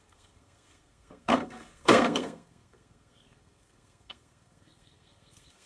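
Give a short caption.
Bamboo poles dropped onto a pile on bare earth, giving hollow, ringing knocks.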